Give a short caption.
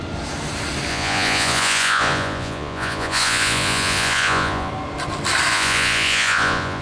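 A plastering trowel scraping wet lime plaster up a wall in long strokes, drawing it up from the bottom to an even thickness.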